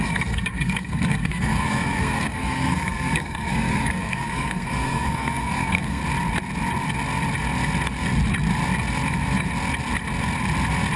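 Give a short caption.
Off-road desert race vehicle at speed on a gravel track: its engine runs hard in a loud, steady drone over the rumble of the ride.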